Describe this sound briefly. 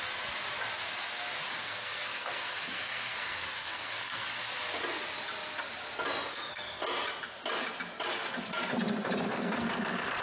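Lister TS2 two-cylinder air-cooled diesel being cold-started by hand.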